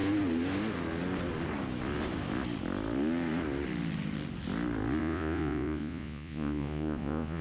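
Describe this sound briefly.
Dirt bike engine heard from the rider's helmet, revving up and dropping back again and again as the rider accelerates out of corners and shifts through the gears at racing pace.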